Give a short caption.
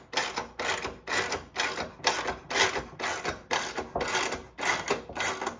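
Socket ratchet with a 13 mm socket tightening a nut on a bolt, the pawl clicking on each back-stroke.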